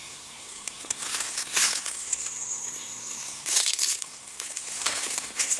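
Crunching of dry leaf litter under slow footsteps, a few separate crunches a second or more apart. A thin high whistle, falling slightly, runs for about a second and a half in the middle.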